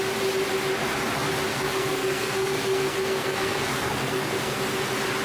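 Rotary floor scrubber running over a soapy, foam-covered rug: a steady motor hum over the even wet hiss of the spinning brush scrubbing the pile.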